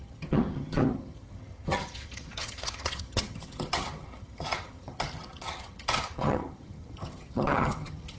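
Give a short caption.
A 3.5-inch hard drive and its cables being handled and set into the sheet-metal drive bay of a desktop tower: a string of clicks, knocks and scraping of metal and plastic.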